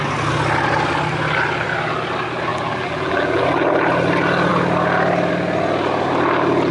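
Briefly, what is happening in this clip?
A PZL crop-duster's radial engine and propeller drone as the plane flies overhead, the pitch and loudness rising and falling as it manoeuvres. There are a few brief louder surges.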